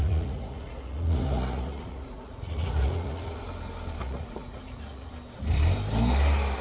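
A car engine revving up and down in several surges, the last and loudest cluster coming near the end.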